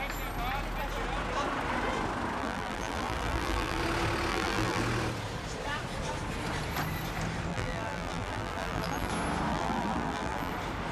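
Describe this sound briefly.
Steady city street traffic at a busy intersection: car and taxi engines and tyres running together in a continuous wash of noise.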